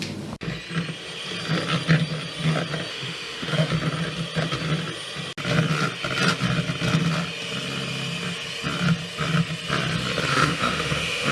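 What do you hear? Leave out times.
A wrapper being crinkled and torn open by hand over a plastic bowl, with many small clicks and crackles over a steady low hum.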